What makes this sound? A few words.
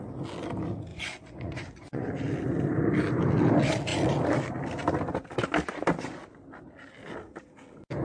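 skateboard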